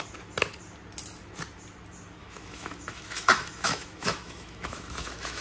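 Kraft bubble mailer being handled and opened by hand: paper rustling with a few short, sharp crackles, the loudest about three seconds in.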